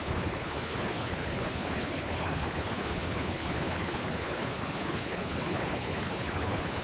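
Smith River at flood stage rushing and churning around a concrete bridge pier: a steady rush of turbulent water.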